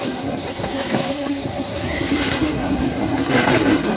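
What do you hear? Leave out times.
Double-stack intermodal freight cars rolling past: a steady rumble and clatter of steel wheels on rail, with a continuous low hum and several brief high-pitched wheel squeals.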